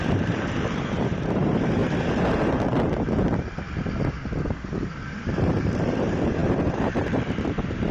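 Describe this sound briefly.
Vehicle driving across a rough grass field.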